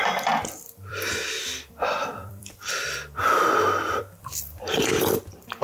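Several short breaths blown over a wooden ladle of hot whelk-stew broth, then a loud slurp of the broth about four and a half seconds in.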